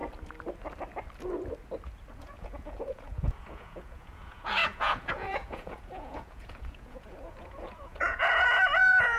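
Chickens clucking, then a rooster crowing near the end: one long call that drops in pitch as it ends.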